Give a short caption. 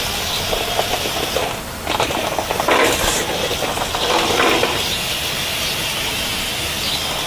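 1/8-scale RC rock crawler driving on concrete, its motor and gears whirring with a hiss.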